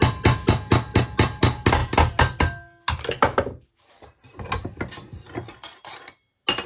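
Hammer blows on a stainless steel sheet clamped in a bench vise, folding it over into a 90-degree bend. A fast run of ringing metallic strikes, about six a second, lasts nearly three seconds. Softer, scattered knocks follow, with one sharper strike near the end.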